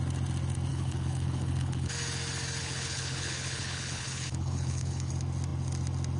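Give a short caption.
Engine-driven welding machine running steadily.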